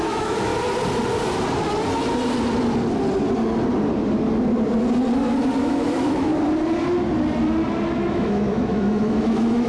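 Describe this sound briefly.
Race cars running on the circuit, several engines at once, their pitch repeatedly sweeping down and climbing again as they pass and accelerate.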